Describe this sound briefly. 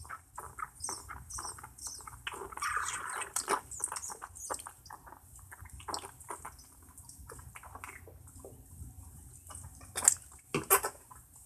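Baby raccoon suckling from a baby bottle: a fast run of small wet sucking and smacking clicks, with high little chirps repeating over them.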